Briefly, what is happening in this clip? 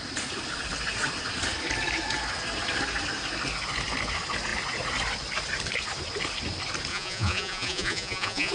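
Forest ambience: insects keep up a steady high-pitched drone, with faint trickling water and scattered light knocks and taps.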